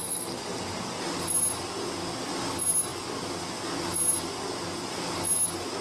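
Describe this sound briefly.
Cincinnati metal shaper running under a cut.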